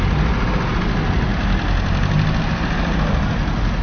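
Car engines idling and creeping forward in slow, congested traffic close by, a steady low hum of several engines.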